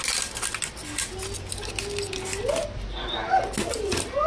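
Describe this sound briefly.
Irregular sharp clicks and light knocks of an amplifier circuit board and its cables being handled and turned over on a workbench.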